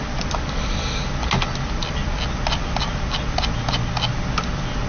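Irregular light clicking of a computer keyboard and mouse, about two or three taps a second, with one sharper click a little over a second in, over a faint low hum.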